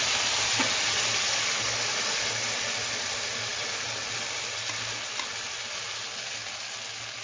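Tomato paste sizzling in hot oil and fried ginger-garlic paste as it is poured into a nonstick pan. The sizzle is loud at first and slowly dies down.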